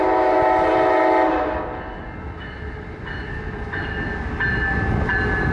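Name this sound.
train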